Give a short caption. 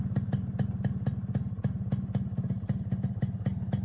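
Yamaha RX100's 98 cc two-stroke single-cylinder engine idling with a fast, even exhaust beat from the chrome silencer.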